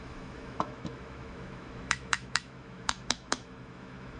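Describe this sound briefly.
Short, sharp metal clicks and clinks, about a dozen in three loose groups, as a removed lawn-tractor carburetor and small parts or hand tools are handled, over a steady low hum.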